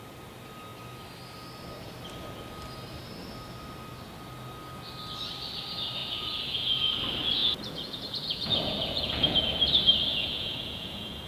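Hangar background noise: a faint beep repeating on and off, then a higher wavering squeal and a low machine rumble that grows louder about eight and a half seconds in.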